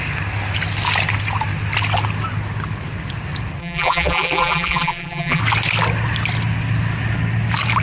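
Hands sloshing and splashing through shallow muddy water while groping for fish, in short irregular splashes over a steady low hum. There is a louder burst of splashing about four seconds in and a sharp splash about five and a half seconds in.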